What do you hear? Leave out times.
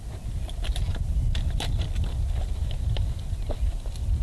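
Scattered light clicks and knocks from a folding seat stick as it is sat on, with tools being handled, over a steady low wind rumble on the microphone.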